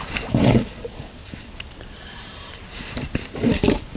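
A man groaning with effort as he bends and reaches out with a landing net: two strained grunting groans, one about half a second in and a louder one near the end.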